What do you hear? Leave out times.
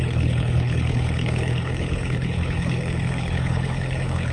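Kubota 4x4 farm tractor's diesel engine running steadily while the tractor pulls a rotavator through flooded paddy mud, with a higher whine that drifts in pitch.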